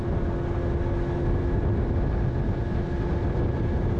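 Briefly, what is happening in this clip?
A boat motor running steadily under way.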